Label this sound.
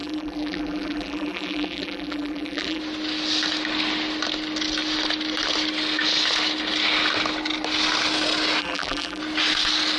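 skis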